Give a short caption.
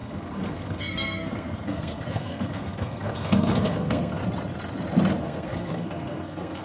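Mahindra 575 tractor's four-cylinder diesel engine running under load while it hauls a fully loaded trolley up a dirt slope.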